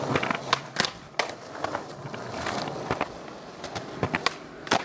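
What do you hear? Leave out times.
Skateboard wheels rolling over pavement, with many sharp clacks of the board striking the ground.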